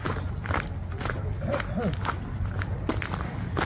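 Footsteps on a gravel path, about two steps a second.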